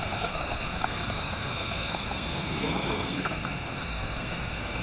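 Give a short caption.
Portable canister gas stove burner running steadily, with a pot of soup boiling on it.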